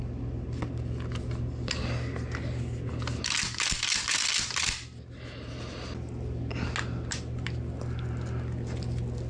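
Clicks and rattles of a Mossberg 590 pump shotgun and its parts being handled, with a quick run of loud, sharp clacks about three seconds in and scattered small clicks before and after, over a steady low hum.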